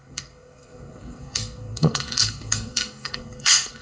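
Small clicks and taps of steel M5 button-head screws against a 3D-printed plastic part as two screws are pushed into their holes, with one sharper, louder click near the end.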